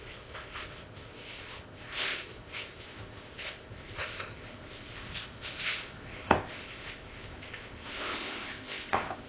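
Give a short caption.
Yixing clay teapots, lids and small porcelain tea cups clinking and knocking against one another and the tea tray as gongfu tea is brewed, many separate sharp clinks, with tea poured from the pot into the cups.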